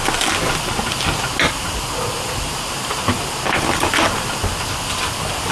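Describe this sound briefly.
Small clicks and crackles of garlic skin being peeled off a clove by hand.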